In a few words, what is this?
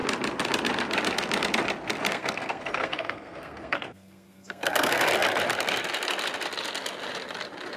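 rolling balls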